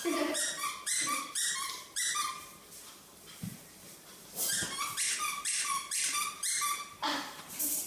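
Maltipoo puppy yapping: short, high-pitched yaps about two a second, in two runs with a pause of about two seconds between them.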